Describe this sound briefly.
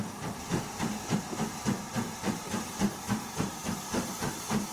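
Steam locomotive running.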